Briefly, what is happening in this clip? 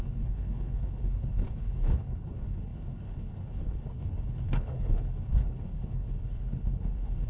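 Engine and road noise of a 2016 Vauxhall Corsa 1.4-litre manual driving at low speed, heard inside the cabin: a steady low rumble.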